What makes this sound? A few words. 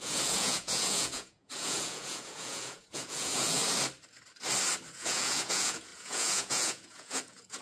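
chimney brush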